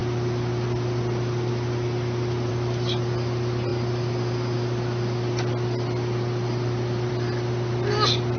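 Steady hum with hiss, and about three-quarters of the way in a short animal call followed by a string of short squeaky calls, about two a second.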